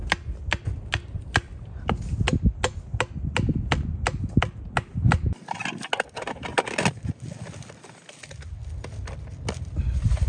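Sharp wooden chopping knocks, about three a second, as a stick is split against a log for kindling. About halfway the knocking stops and a short burst of crackling hiss follows, with a few scattered knocks.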